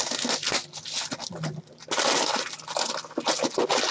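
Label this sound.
plastic packaging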